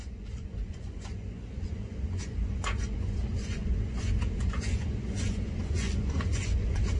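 Spoon scraping and tapping plain yogurt out of a plastic tub, a series of scattered short clicks, over a steady low rumble.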